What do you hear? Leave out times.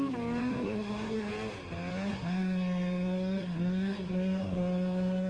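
Snowmobile engine under constant throttle work while riding through deep powder, its pitch rising and falling over and over.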